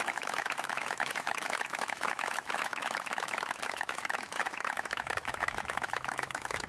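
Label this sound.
applause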